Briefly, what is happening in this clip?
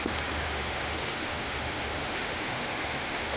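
Steady, even hiss of falling water like rain, with a few sharp drip-like clicks scattered through it.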